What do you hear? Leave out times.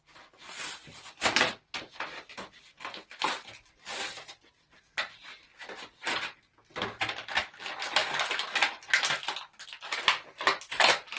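Mattel WWE action figure's clear plastic blister pack and cardboard backing being torn open and handled: irregular crackling and rustling of plastic and card in bursts with short pauses.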